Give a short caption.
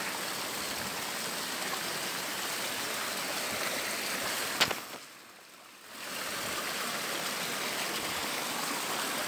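Water of a small rocky mountain stream rushing and splashing down over stones in little cascades, a steady rush.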